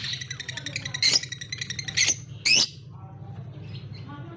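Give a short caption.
Lovebirds calling.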